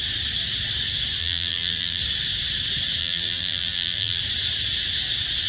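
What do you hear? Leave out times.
Steady chorus of insects shrilling at one high, even pitch without a break, over a low rumble.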